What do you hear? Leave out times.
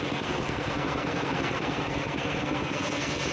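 Engine-driven mobile circular sawmill running steadily while its large blade rips lengthwise through a coconut palm log, with a fast rattle from the machine.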